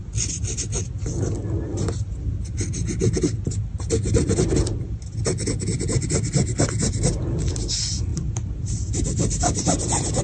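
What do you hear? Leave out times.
A pencil scratching on fabric as it traces around the edge of a paper pattern piece: a continuous soft scraping in short, uneven strokes.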